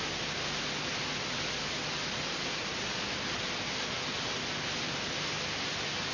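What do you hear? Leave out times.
Steady, even static hiss with a faint low hum underneath, unchanging throughout.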